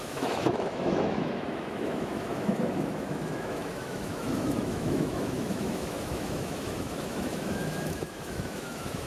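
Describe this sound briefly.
Thunderstorm: steady heavy rain with thunder rumbling again and again.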